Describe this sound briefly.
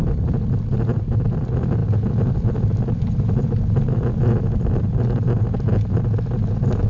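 Steady low rumble of wind and road vibration on a bicycle-mounted camera's microphone while riding a road bike uphill.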